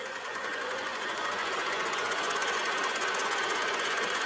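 Film projector running: a rapid, steady mechanical clatter of the film moving through the gate over a whirring motor, growing slightly louder.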